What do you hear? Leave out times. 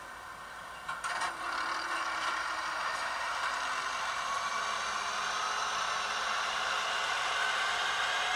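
PIKO E94 model electric locomotive moving off.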